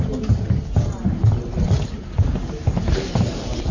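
Handling noise on the camera's microphone as a hand and a jacket sleeve press, rub and bump against it: irregular muffled thumps and rustling, with two sharper knocks about one and a half and two and a half seconds in.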